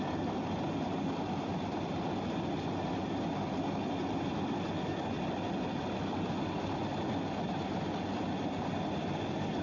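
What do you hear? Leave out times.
Yanmar AW82V rice combine harvester's diesel engine and threshing gear running steadily under load while it cuts and threshes rice. The drone stays even, with a faint steady high whine over it.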